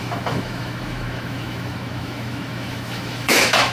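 A sharp smack about three and a half seconds in, with a second, smaller knock just after, from a plastic wiffle ball being hit or striking something. Under it is a low, steady room hum.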